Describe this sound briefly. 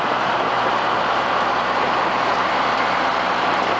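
Vintage military truck heard from inside its cab while cruising at highway speed: a steady engine drone mixed with road noise.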